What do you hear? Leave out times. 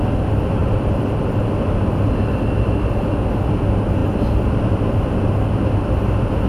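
Steady road and engine noise inside a car cruising at highway speed: an even low drone of tyres and drivetrain that stays the same throughout.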